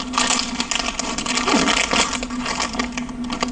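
Plastic snack wrapper crinkling and tearing in irregular crackles as a package of butter waffle cookies is opened by hand.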